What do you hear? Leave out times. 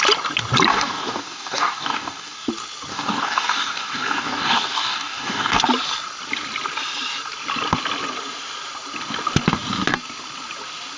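Seawater sloshing and gurgling around a camera at the waterline, in irregular splashes.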